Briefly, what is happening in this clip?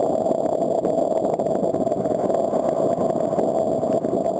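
Sea water rushing and churning around kayaks in breaking surf, a loud, steady wash.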